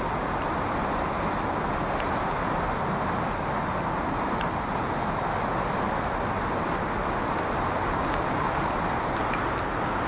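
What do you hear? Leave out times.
Steady rushing of a mountain stream running high and fast after heavy rain, a constant torrent of water over rocks, with a few faint short high ticks on top.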